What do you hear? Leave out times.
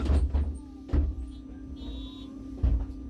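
MAN Lion's City hybrid city bus standing with a steady hum while its doors close.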